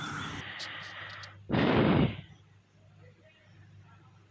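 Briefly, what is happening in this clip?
Heavy rain hissing and fading.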